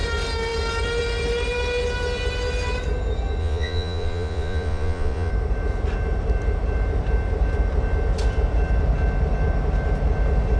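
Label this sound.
freight train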